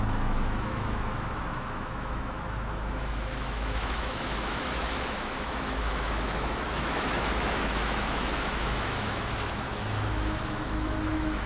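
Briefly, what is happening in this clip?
Small waves washing onto a sandy beach, the surf swelling and fading.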